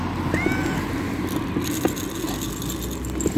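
A cat gives one short meow, rising then falling, under half a second in. A few faint clicks follow as dry cat food is tipped from a glass jar onto paving, over a steady low background hum.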